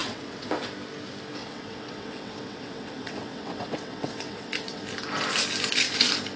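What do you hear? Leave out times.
A ceramic plate clinking and scraping against a countertop, with cutlery clinks.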